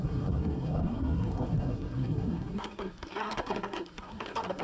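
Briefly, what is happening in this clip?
Thunder rumbling low and slowly fading away.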